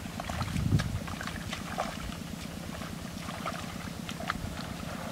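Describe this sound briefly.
Footsteps squelching and splashing through wet, muddy ground at an irregular walking pace.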